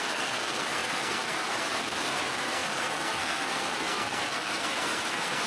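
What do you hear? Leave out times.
The Rio Grande rushing over a shallow rocky riffle: a steady, even rush of flowing water.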